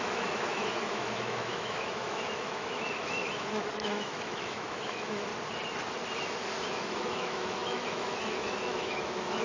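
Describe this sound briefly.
Honeybees from a freshly installed package colony buzzing in a steady hum around the entrance of a plastic-barrel top bar hive.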